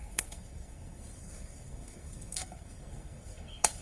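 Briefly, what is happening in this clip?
Occasional light clinks and taps of metal camp cups and utensils, a few of them with a brief metallic ring, over a low steady background rumble.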